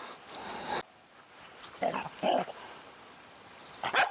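Belgian Malinois puppy barking: two short barks a little after one and a half seconds in, then a sharper, higher one about three and a half seconds in. A brief rustle of movement comes first.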